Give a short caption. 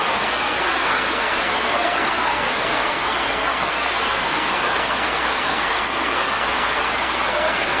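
Steady rush of a shallow rocky stream, water running over rocks in small rapids.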